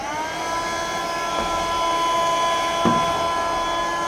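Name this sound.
window vacuum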